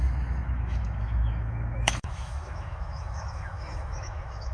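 Low wind rumble on the microphone with faint bird calls in the background; a single sharp click about two seconds in, after which the rumble drops away.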